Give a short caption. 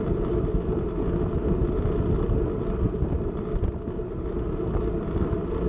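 Steady wind rush and tyre noise on a camera riding on a track bicycle at race speed: a deep, continuous rushing that holds level throughout.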